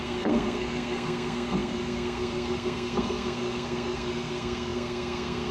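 Gear-change levers and gearing on the headstock of a large LeBlond gap bed lathe being shifted: one loud metallic clunk about half a second in, then two lighter clicks, over a steady motor hum.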